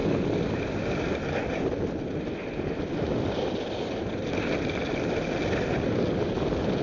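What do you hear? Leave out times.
Wind rushing over the microphone of a camera carried by a skier going downhill, with the hiss of skis sliding on hard-packed snow.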